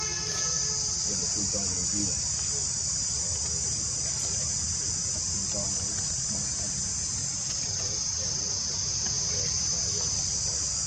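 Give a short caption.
A steady high-pitched drone of insects chirring, unbroken throughout.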